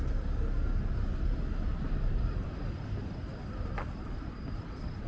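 City street ambience: a low traffic rumble that eases about halfway through, a faint steady high tone, and a single short click about three and a half seconds in.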